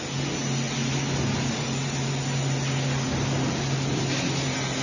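Centre lathe running: its motor and gear train give a steady low hum that comes in about a third of a second in, over a constant wash of machine noise.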